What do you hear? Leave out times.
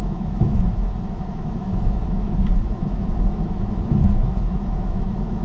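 Car driving at motorway speed: steady low road rumble from tyres and engine.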